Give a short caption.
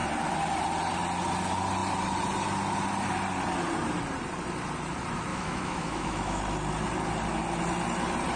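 Diesel engine of a coach whose engine has been tuned for a racing setting, heard from close behind as it pulls away and accelerates.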